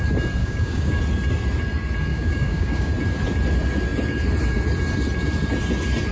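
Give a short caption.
Freight train cars rolling past close by: a continuous heavy rumble of steel wheels on rail, with a thin, steady high-pitched ring over it.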